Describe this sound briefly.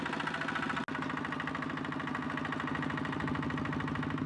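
Single-cylinder Kubota diesel engine of a two-wheel walking tractor running hard with a fast, even knocking beat as it drives through deep mud. Its pitch and loudness change abruptly a few times.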